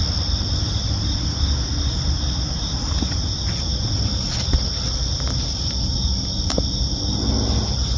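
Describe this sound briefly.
Steady insect chorus in woodland, a continuous high trill at two steady pitches, over a low steady rumble, with a few faint clicks.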